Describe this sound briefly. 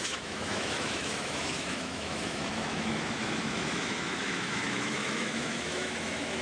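Steady street traffic on a wet road, with a constant low engine hum and a loud even hiss of tyres and rain.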